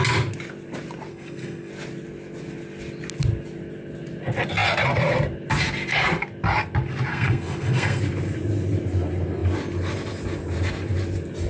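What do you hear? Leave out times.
Kitchen handling noises: a few sharp knocks and some clatter and rubbing of objects being picked up and set down on a worktop, over a steady low hum.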